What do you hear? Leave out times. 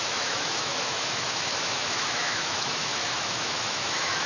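Heavy rain falling steadily.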